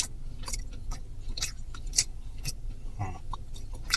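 Close-up chewing of a mouthful of breaded fried chicken tender: irregular soft crunches and wet mouth clicks, about two or three a second.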